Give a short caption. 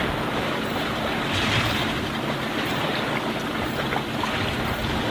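Muddy water sloshing and splashing as elephants move and wallow in a mud pool, over a steady outdoor hiss.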